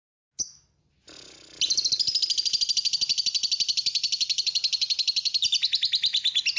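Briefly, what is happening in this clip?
Fischer's lovebird chattering in a long, rapid, unbroken stream of high-pitched chirps.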